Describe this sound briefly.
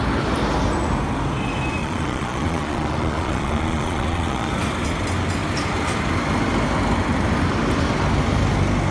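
Steady street traffic: car engines running past.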